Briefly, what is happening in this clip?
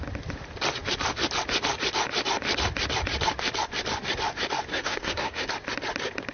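A wooden stick being cut and shaped by hand for a frying-pan handle, rapid even rasping strokes on the wood.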